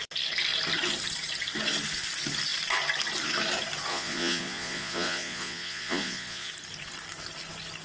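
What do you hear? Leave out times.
Cooking oil poured into a large aluminium pot.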